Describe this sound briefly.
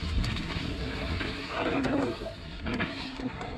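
Wind buffeting the microphone as a mountain bike runs fast down a dirt trail, with the tyres rolling over the ground and the bike rattling on the bumps.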